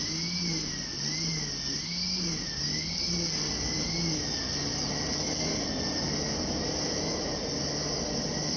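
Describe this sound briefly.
Small engine running at high revs.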